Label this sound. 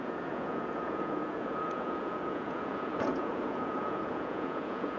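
diesel engine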